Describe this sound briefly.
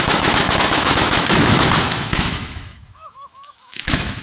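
Italian street firework battery (batteria), a chain of firecrackers going off in a rapid, dense crackle of bangs.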